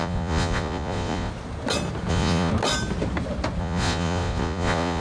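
Loose objects knocking and clinking in a catamaran's cabin as the boat moves under way: scattered sharp knocks, the two loudest about a second apart near the middle, over a steady low rumble.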